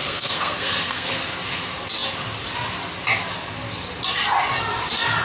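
Spatula stirring chunks of okra and potato in a thin curry in a metal kadai. It scrapes and taps against the pan about once a second, over a faint steady hiss.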